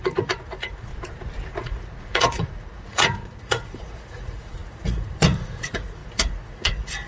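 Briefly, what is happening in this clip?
Irregular metallic clicks and clinks as steel bolts are handled and pushed through the steering knuckle and the bottom bracket of the strut assembly.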